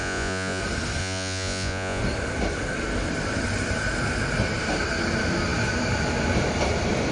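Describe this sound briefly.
Renfe class 449 Media Distancia electric train pulling out of a station.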